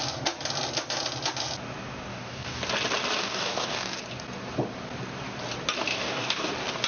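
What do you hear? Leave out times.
Metal spatula and turner scraping and clattering irregularly against a large steel wok as fried chicken is tossed through a bubbling chili sauce for dakgangjeong, with the sauce sizzling underneath.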